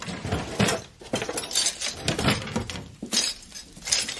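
Metal cutlery clattering and clinking as a kitchen drawer is rummaged through, in a run of irregular rattles and knocks.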